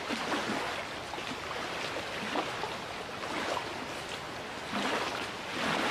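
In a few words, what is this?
lake waves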